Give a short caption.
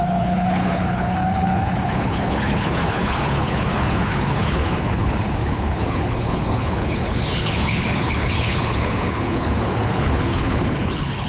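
Go-kart motor heard on board at racing speed.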